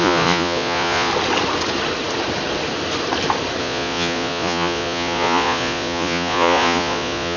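Steady rush of a shallow, rocky stream, with scattered small splashes of rubber boots wading through the water.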